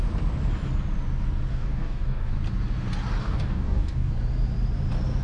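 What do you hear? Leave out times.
Toyota Hilux Vigo pickup driving, heard from inside the cab: a steady engine drone with tyre and road noise on a wet road.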